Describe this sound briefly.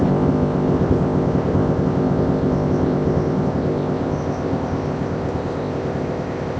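Pacific Ocean surf breaking along a long sandy beach.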